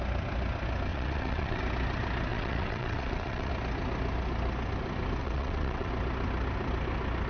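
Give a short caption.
1963 McCormick IH B414's 2.5-litre four-cylinder diesel engine idling steadily.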